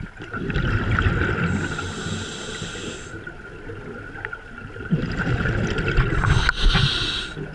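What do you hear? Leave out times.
A scuba diver breathing through a regulator, heard underwater.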